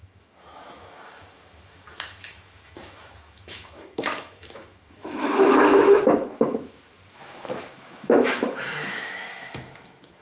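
A few footsteps and light knocks, then a chair dragged out over a tiled floor, scraping with a squeal about five and a half seconds in. A sharp knock follows as he sits, and the chair scrapes again as it is shifted in at the table.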